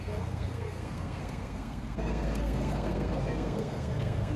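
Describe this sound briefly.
Road traffic passing a roadside stall.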